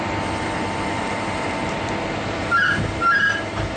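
Class 323 electric multiple unit running, heard from inside the passenger saloon: a steady hum with several steady whining tones from the traction equipment. About three seconds in, a few short high-pitched tones sound in quick succession, the loudest part.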